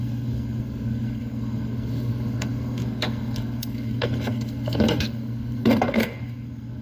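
Small plastic clicks and scrapes of a 20-amp mini blade fuse being worked out of a truck's underhood fuse box, loudest around five and six seconds in. A steady low hum runs underneath.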